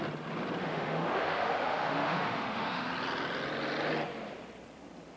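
Dune buggy engine revving hard as the buggy speeds away across a dirt yard. It fades out after about four seconds.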